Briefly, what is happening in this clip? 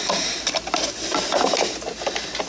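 Irregular small clicks, taps and scrapes of hard 3D-printed PETG birdhouse parts being fitted together and small M3 screws being handled and started.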